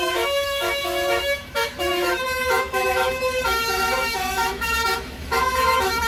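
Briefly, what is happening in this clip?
A tour bus's roof-mounted 'basuri' multi-tone air horns playing a tune: a string of loud held notes that keep changing pitch.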